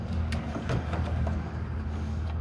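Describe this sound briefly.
Hand tools working plastic push-pin clips and trim in a pickup's headlight opening: scattered clicks, knocks and scraping of metal on plastic, over a steady low hum.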